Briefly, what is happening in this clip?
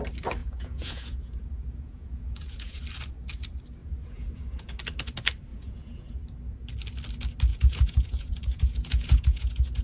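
Sponge dabbing acrylic paint through a plastic stencil onto card: faint, quick taps in bursts.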